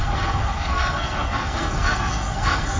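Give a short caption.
Waterfowl honking over and over.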